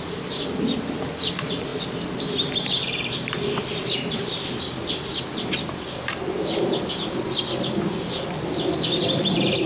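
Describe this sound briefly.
Small songbirds chirping, many short high chirps running on without pause, over a faint steady low hum.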